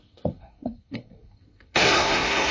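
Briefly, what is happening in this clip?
Cordless drill with a 2 mm bit run in several short bursts.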